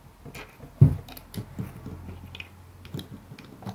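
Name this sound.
plastic toy pieces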